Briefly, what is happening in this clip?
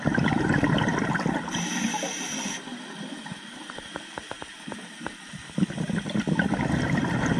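Scuba diver's exhaled bubbles streaming from the regulator, heard underwater.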